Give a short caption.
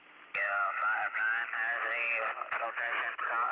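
Radio voice transmissions over a narrow, hissy channel, too garbled to make out.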